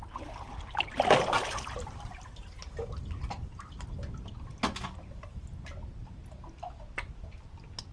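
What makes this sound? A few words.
kayak paddle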